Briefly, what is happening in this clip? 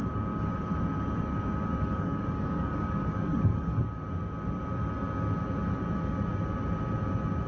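Cabin noise of a CRJ200 regional jet at takeoff thrust: its rear-mounted GE CF34 turbofans give a steady high whine over a dense rumble through the takeoff roll and into the climb.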